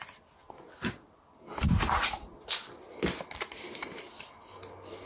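Small white cardboard sleeve handled by hand as the SIM-ejector pin is pushed back into it: scattered light taps and paper rustles, the loudest a soft knock about two seconds in.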